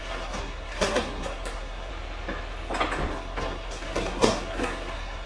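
Intermittent clanks and clatters from hand work on a steel fifth-wheel hitch in a pickup bed. A handful of short knocks stand out over a steady shop hum.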